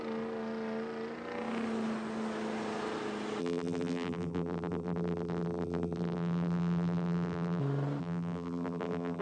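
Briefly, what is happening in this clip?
Diesel pickup trucks and a farm tractor pulling a weight-transfer sled at full throttle, heard as a string of short clips. Each engine holds a steady pitch under heavy load.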